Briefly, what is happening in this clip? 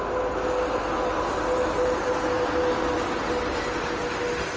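A VL80K electric locomotive hauling a freight train, its running noise growing as it comes closer.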